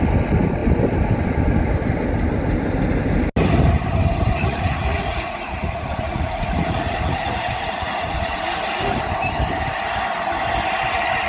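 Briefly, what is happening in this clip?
LNER A4 steam locomotive 60007 'Sir Nigel Gresley' standing at a station platform, simmering with a steady drone and hiss.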